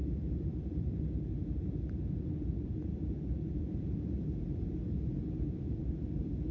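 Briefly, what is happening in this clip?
Jet airliner cabin noise in flight: a steady low roar of engines and airflow, heard inside the cabin, with a steady hum running through it.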